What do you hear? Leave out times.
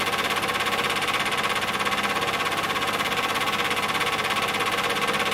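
Steady mechanical whirr with several constant tones, unchanging throughout, typical of a Super 8 film projector running.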